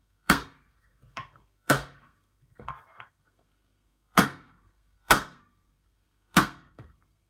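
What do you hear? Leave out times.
Claw hammer tapping a ball bearing into the metal hub of a stroller wheel.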